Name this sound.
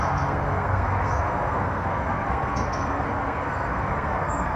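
songbird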